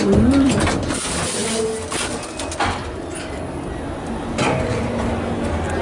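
Metal rattling and clanking of an old elevator's folding brass scissor gate being handled, with sharp clatters in the first two seconds and again near the end. A brief low rising-and-falling tone is heard about half a second in.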